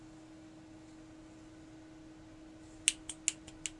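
Room tone with a steady low electrical hum, then a quick run of about five light, sharp clicks within a second near the end.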